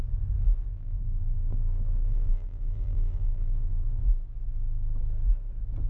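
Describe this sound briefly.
Honda B20B four-cylinder engine running at low revs through an aftermarket Vibrant exhaust, heard from inside the Civic's cabin as the car creeps along: a deep, steady low note with a few brief dips.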